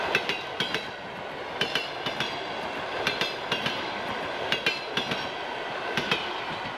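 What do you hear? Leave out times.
Passenger train passing at speed behind a ChS7 electric locomotive.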